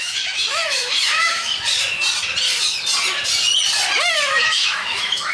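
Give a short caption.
Sulphur-crested cockatoos giving harsh, screeching squawks, many calls overlapping, with a few short rising calls.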